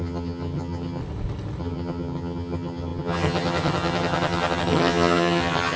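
Three Pro Stock Motorcycle drag bikes running at the starting line. About three and a half seconds in they launch together, and their engines rise in pitch as they accelerate down the drag strip.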